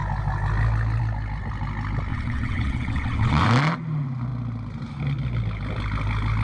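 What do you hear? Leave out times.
Dodge Challenger Hellcat's supercharged 6.2-litre V8 blipped repeatedly at standstill through a Kinney's Tunnel Ram performance exhaust: about ten quick revs, each a rising and falling pitch with a sharp bark at the top.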